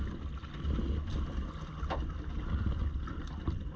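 Wind buffeting the microphone in an uneven low rumble, with a single short knock about two seconds in.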